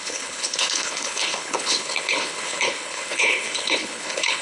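A person chewing a mouthful of baked fish pie, with irregular soft mouth clicks and smacks about once or twice a second, the loudest about three seconds in.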